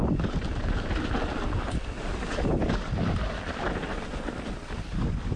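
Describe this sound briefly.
Mountain bike being ridden fast down a woodland trail: wind buffeting the microphone over the rumble of tyres on leaf-covered dirt, with frequent knocks and rattles as the bike goes over bumps.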